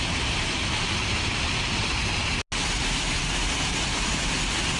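Steady rushing of the Rainbow Falls waterfall plunging into its pool. The sound cuts out for an instant about halfway through.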